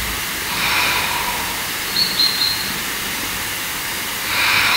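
Two soft, slow breaths, about a second in and again near the end, held in a yoga twist; otherwise near silence.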